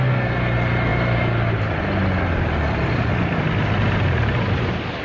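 Outboard motor on a small river boat running under way, then throttled back: its steady note drops in pitch from about two seconds in and fades near the end as the boat slows.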